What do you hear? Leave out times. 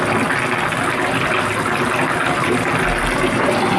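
Chicken curry bubbling as it simmers in an open pan: a steady crackle of small pops that grows slightly louder, with one sharp click late on.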